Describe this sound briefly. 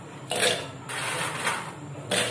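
Hands scooping dry broken biscuit pieces off a steel plate and dropping them into a stainless-steel mixer-grinder jar: irregular scraping, rustling and clattering of biscuit on metal, in five or six separate handfuls.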